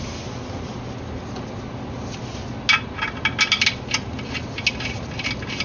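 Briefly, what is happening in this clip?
Runs of quick, evenly spaced metallic clicks from a ratchet wrench snugging the oil pan drain plug on its new crush washer, over a steady low hum.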